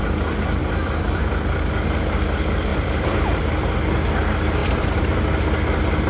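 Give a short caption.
Heavy diesel lorry engine running steadily as the tractor unit pulls its loaded fairground-ride trailer slowly forward.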